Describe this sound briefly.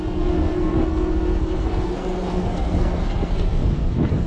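Ariel Rider Grizzly e-bike running at speed on a wet road.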